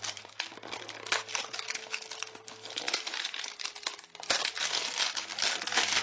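Cellophane wrapping on a small cardboard blind box crinkling and crackling in the hands as it is worked loose, a dense, irregular run of sharp crackles.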